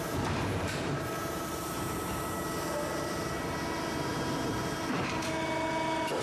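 Maru Kikai 300-ton, 4 m hydraulic press brake running as it bends a long steel plate: a steady mechanical noise with a faint pump whine over it.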